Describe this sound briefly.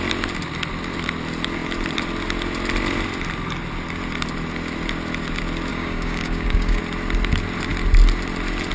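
Honda CRF250X dirt bike's single-cylinder four-stroke engine running while riding, its revs rising and falling with the throttle.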